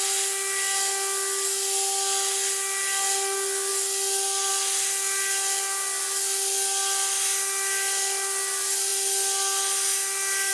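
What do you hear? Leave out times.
High-speed CNC router spindle at 24,000 RPM driving a 6 mm three-flute end mill through 6060 aluminium on an adaptive toolpath: a steady high whine with even overtones. Over it runs a constant hiss from the mist coolant spray and the cutting.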